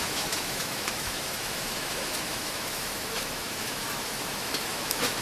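Salmon fillets sizzling over a charcoal grill: a steady hiss with scattered sharp crackles and pops.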